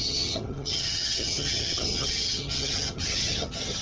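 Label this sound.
soldering iron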